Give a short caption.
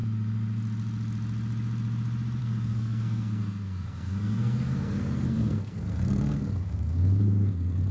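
Gasser-style car's engine running, mostly steady, with several short revs, as the car is driven and slid around on snow.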